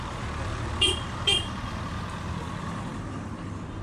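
Two short vehicle-horn toots about half a second apart, over a steady low street rumble.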